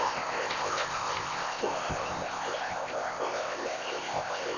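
Shallow water running steadily over a muddy bank, an even hiss with no distinct splashes.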